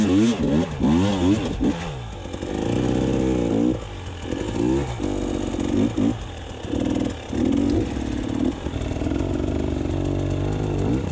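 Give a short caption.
KTM EXC 300 TPI two-stroke enduro engine revving up and down in quick repeated bursts as the throttle is worked, its pitch rising and falling many times.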